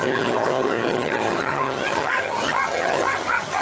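Sled dogs in harness barking and yipping, many short overlapping barks that come thicker in the second half, over crowd chatter.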